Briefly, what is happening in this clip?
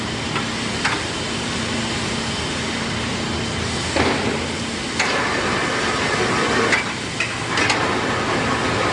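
Automatic stacker for flat corrugated boxes running with a steady machine din.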